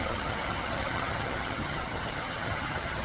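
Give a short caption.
Heavy rain pouring steadily onto trees and foliage, a dense even hiss.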